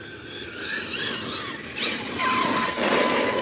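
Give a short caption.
Losi Super Baja Rey 2.0, a 1/6-scale electric RC truck, driving toward the microphone: motor whine rising and falling in pitch over tyre and drivetrain noise, growing louder.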